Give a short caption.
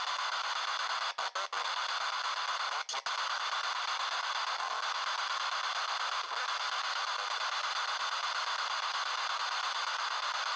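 P-SB7 spirit box sweeping through radio stations, played through an external speaker: continuous loud hissing static with a few brief cut-outs.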